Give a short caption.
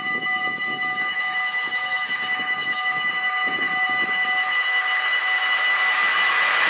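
Dutch level-crossing warning bells ringing steadily while an NS DM '90 diesel multiple unit approaches and passes.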